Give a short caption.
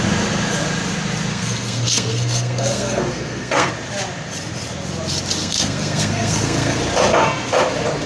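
Large knife chopping king fish into steaks on a wooden cutting block: scattered sharp knocks.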